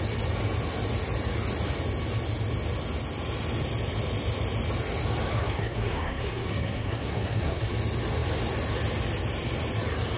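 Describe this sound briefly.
Brazing torch flame hissing steadily while a copper refrigerant line joint is brazed on a walk-in cooler compressor.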